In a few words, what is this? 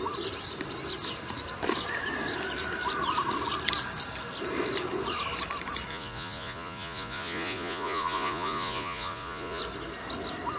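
animals chewing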